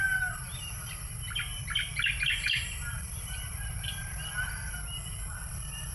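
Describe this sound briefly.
Birds calling over a farm field.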